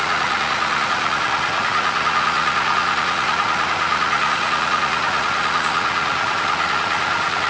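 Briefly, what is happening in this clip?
Suzuki Boulevard M50's 805 cc V-twin engine idling steadily just after start-up.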